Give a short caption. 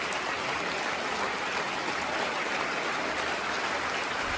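Large theatre audience applauding steadily in dense, even clapping.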